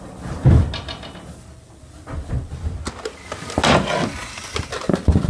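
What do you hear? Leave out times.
Scattered knocks and thuds around a wooden interior door, with rustles of movement between them.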